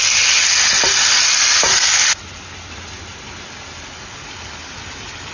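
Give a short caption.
Marinated raw shrimp sizzling in butter and oil in a frying pan.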